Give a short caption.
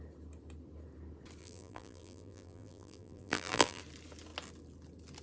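Wooden chopsticks clicking and tapping against plastic meat trays and containers as raw sliced pork and minced meat are moved across, with light crinkling of the trays.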